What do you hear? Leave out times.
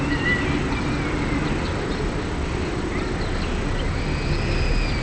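Steady outdoor background noise with birds calling.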